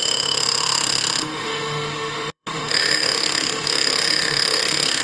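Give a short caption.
Wood lathe running while a gouge cuts a letter-opener blank turned on an off-centre axis. The tool strikes only the high side of each turn, giving a hissing, ringing cut over the lathe's steady hum. The cutting noise stops and restarts several times as the tool is lifted from the wood.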